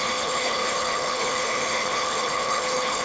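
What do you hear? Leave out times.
Steady drone inside a vehicle's cabin while it creeps along in slow traffic, with a constant fixed-pitch whine on top that never changes.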